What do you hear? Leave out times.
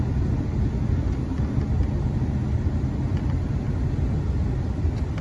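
Steady low rumble of road and engine noise inside a moving road vehicle, heard through closed windows, with a freight train rolling alongside.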